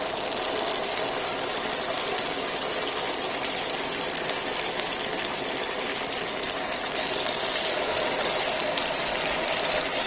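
Marinated chicken breasts sizzling in a hot nonstick frying pan, a steady frying hiss that grows a little louder near the end as a second breast goes into the pan.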